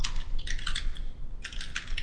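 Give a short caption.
Typing on a computer keyboard: a quick run of keystrokes.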